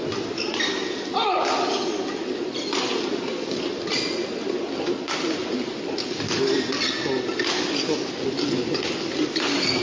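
Badminton doubles rally in a hall: sharp racket-on-shuttlecock hits about once a second, with court shoe squeaks. Near the end, as the rally ends, several louder squeals.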